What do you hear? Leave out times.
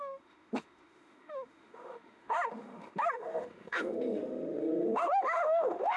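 A dog close to the microphone barks and yelps in a rapid run of short calls.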